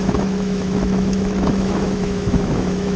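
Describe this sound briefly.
Outboard motor running steadily under way, a constant low hum, with wind buffeting the microphone.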